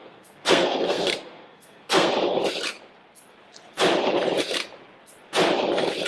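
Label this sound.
rifle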